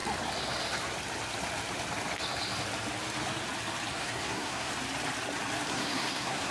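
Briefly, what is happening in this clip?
Steady running, trickling water.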